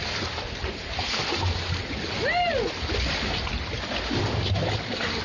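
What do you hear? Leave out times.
Wind buffeting the microphone over water lapping, heard from a small boat paddling close beside sandstone sea caves.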